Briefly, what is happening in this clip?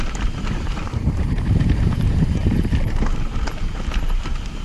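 Mountain bike riding fast down a rough dirt singletrack: wind buffeting the microphone in a heavy rumble that swells and fades, with the tyres crunching over the ground and the bike rattling and knocking on the bumps.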